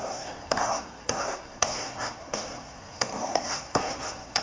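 A metal spoon stirring boiling sugar syrup in a metal pot, knocking against the pot about six times at irregular spacing, over the hiss of the syrup bubbling.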